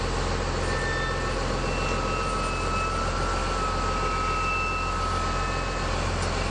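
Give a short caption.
Cummins 6BT turbo diesel, a 5.9-litre inline six, running steadily, heard from the driver's seat of the flat-nose bus.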